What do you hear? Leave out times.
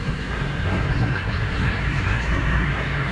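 Rural outdoor ambience: a steady low rumble, with small birds chirping in short quick runs of calls several times.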